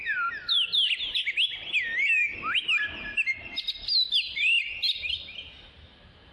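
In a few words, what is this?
magpie-robin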